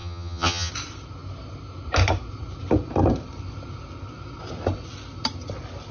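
Measuring cup scooping dry rice out of a large glass jar: a string of sharp clinks and knocks of cup on glass and rattling grains, the loudest about two and three seconds in, fewer and fainter after.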